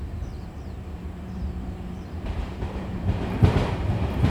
中城里, Yuli Township - Train traveling through
Next to the railway, Train traveling through
Zoom H2n MS +XY